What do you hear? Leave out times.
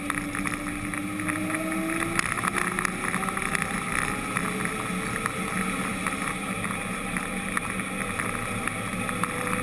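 Engine of the vehicle carrying the camera, accelerating through the gears: its pitch climbs in several long rises, each dropping back before the next, over a steady rush of road and wind noise.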